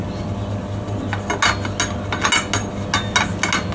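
Metal square box tubing being jiggled inside a Suzuki DR650 fork tube to seat it on the damper rod, giving a run of light, irregular metallic clinks and ticks that start about one and a half seconds in.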